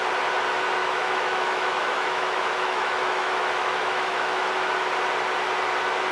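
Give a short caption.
Steady hum and hiss of video projector cooling fans, with several faint whining tones held level throughout.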